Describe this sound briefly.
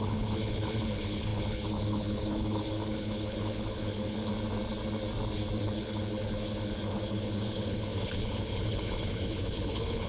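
Small motors of the radio-controlled craft that carries the camera running steadily: a hum with a fixed pitch and a hiss over it.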